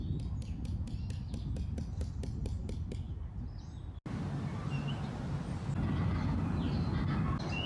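Light, even tapping of a peg hammer on a tent peg, about three or four taps a second. About three and a half seconds in it cuts off suddenly and gives way to outdoor background with birds chirping.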